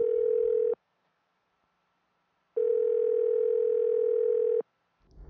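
Telephone ringback tone heard down a phone line as a call goes through: a steady mid-pitched beep of about a second, then after a pause of nearly two seconds a second beep of about two seconds.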